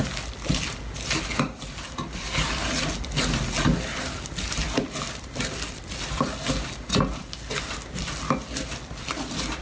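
A spatula stirring and scraping a thick, stiff flour halwa dough around a granite-coated nonstick pot, with a few scattered knocks of the spatula against the pot. The halwa is in its final stage, being worked with extra ghee after the water has cooked off.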